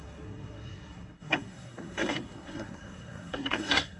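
Metal tools and parts clanking during work on a truck's leaf-spring suspension and bottle jack: a handful of sharp metallic clanks between about a second and a half and four seconds in, some leaving a brief ring, over a steady low hum.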